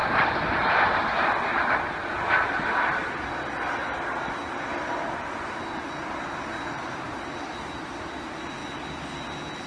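Airbus A330 airliner's jet engines fading away after it passes low on landing. The sound settles into a steady distant roar as the aircraft rolls out along the runway.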